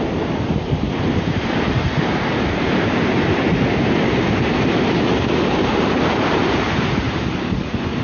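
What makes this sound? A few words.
ocean surf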